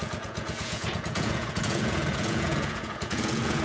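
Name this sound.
motorcycle engine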